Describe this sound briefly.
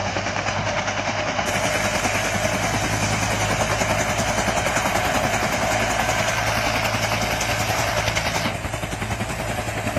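AH-1S Cobra attack helicopter running on the ground, its turboshaft engine whining under the rapid, even beat of the two-blade main rotor.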